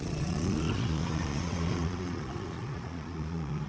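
A motor vehicle driving past on the street: engine hum and tyre noise swelling over the first couple of seconds, then easing off near the end.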